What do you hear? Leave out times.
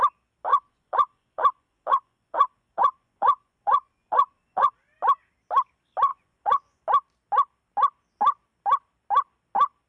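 Recorded white-breasted waterhen call played on a loop through a small portable speaker as a lure.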